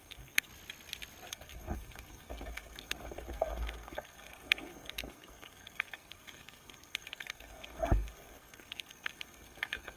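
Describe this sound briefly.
Muffled underwater sound picked up through a camera housing on a baited seabed rig: uneven low thumps and surges of water with many scattered small clicks and knocks as the bait sways.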